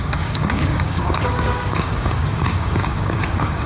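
Footsteps of two people running away across concrete: a string of quick, irregular steps.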